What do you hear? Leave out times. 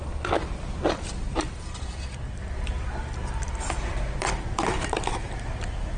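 Close-miked chewing and crunching of bamboo-shoot curry, with scattered sharp clicks and taps and a few louder snaps.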